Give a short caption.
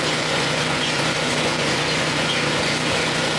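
Small gasoline engine running steadily at constant speed, with no change in pitch or level.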